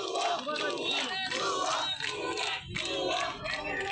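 Crowd of student protesters shouting slogans, many voices overlapping.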